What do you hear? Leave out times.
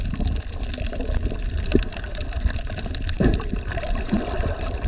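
Water sloshing and rumbling around a camera held underwater while snorkelling, steady and muffled, with scattered faint clicks and a few sharper knocks.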